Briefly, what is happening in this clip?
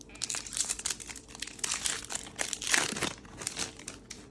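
A trading-card pack's foil wrapper being torn open and crinkled by hand.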